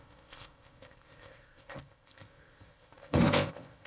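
A shed door banging loudly about three and a half seconds in, after a few light knocks.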